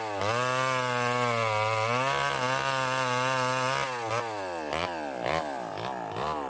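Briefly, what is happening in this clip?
Husqvarna 395XP two-stroke chainsaw cutting through branches, the engine revving up and down under load.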